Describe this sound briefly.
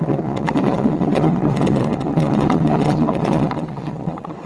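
Small plastic dinghy being pushed down a grooved concrete boat ramp: its hull grinds and scrapes over the concrete in three long pushes with short pauses between them, with several sharp knocks from the oars and gear on board.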